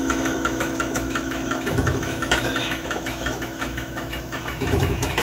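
1880s Ansonia mantel clock's movement giving a run of light, quick metal clicks as it is worked by hand at the dial.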